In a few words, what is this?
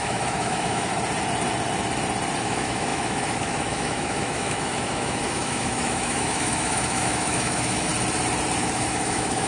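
machinery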